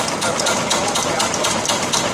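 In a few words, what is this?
machine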